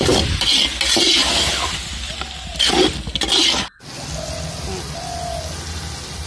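Steel ladle stirring and scraping eggplant gravy in a large metal pot, the frying mixture sizzling, in several loud scraping strokes. The sound breaks off abruptly about three and a half seconds in, leaving a quieter steady hiss.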